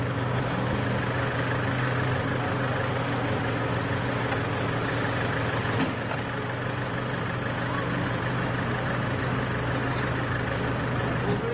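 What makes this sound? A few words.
engine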